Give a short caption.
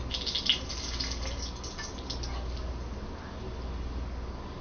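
Bacon bites sizzling and crackling in a frying pan while a fork stirs them.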